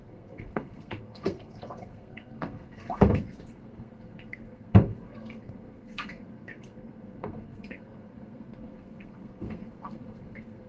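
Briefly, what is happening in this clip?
Java macaque splashing about in a bathtub of water: irregular splashes and drips.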